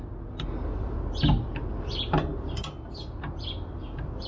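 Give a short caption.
Irregular metal clicks and knocks of hand tools working on the differential-brace bolts.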